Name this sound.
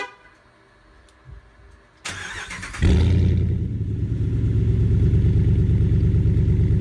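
truck engine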